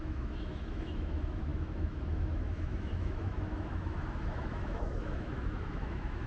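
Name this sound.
traffic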